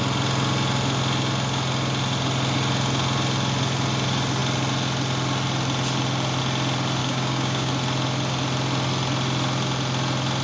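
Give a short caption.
Compost shredder's single-cylinder stationary diesel engine running at a steady speed, the shredder turning over empty with nothing fed in.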